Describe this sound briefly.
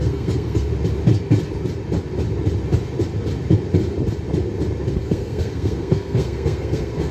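Moving train heard from a carriage window: a steady low rumble of wheels on the rails, with frequent clicks and clatter from the wheels over the track.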